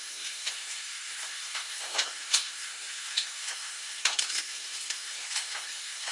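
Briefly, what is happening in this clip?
Light taps and clicks of hands working a stop block on a wooden crosscut-sled fence.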